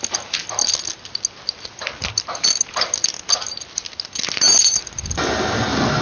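Loose lifting chains clinking and rattling in a string of light clicks, with one louder clank just before five seconds in. Then a winch motor starts up and runs steadily, pulling the walnut log onto the trailer.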